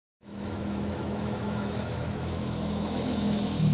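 A steady low engine hum with a constant pitch and no breaks, starting about half a second in and swelling slightly near the end.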